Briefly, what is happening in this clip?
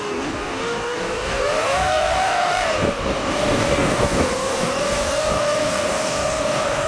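A ZMR250 quadcopter's brushless motors and propellers whining, heard from the onboard camera over a rushing noise. The pitch sags a little and the motors drift apart in tone.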